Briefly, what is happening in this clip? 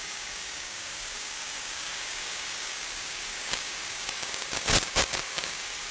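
Steady hiss of static from the audio channel of an Eachine EV800D analog FPV video receiver. It is broken by several loud crackling bursts.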